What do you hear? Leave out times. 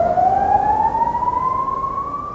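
Siren wailing slowly.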